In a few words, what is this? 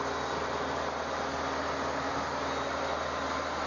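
compressor engine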